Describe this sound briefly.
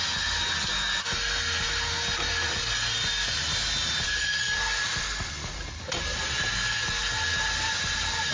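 Rear drum parking brake shoes and return springs being handled and fitted by hand, giving a few sharp metal clicks over a steady workshop noise.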